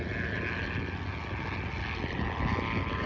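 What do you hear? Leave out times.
Cessna 182 Skylanes' piston engines idling steadily on the ground, propellers turning.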